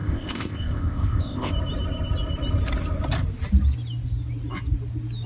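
Many short bird chirps repeat throughout, with a thin held whistle-like tone through the middle. A low steady hum sits underneath in the second half, and there are a few sharp knocks.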